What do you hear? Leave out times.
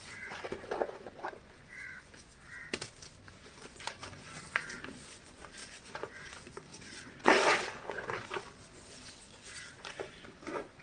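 Hands crushing and crumbling chalk in a bed of chalk powder: soft crunches and sharp snaps at irregular intervals.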